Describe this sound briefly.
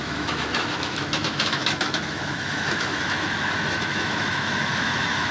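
Massey Ferguson farm tractors' diesel engines running steadily.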